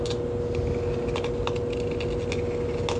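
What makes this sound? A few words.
deburring tool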